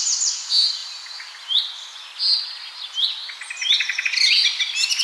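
Songbirds chirping: many short, high chirps and quick trills, one after another throughout.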